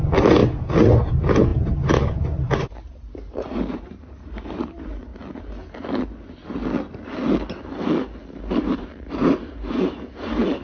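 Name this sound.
cornstarch crunching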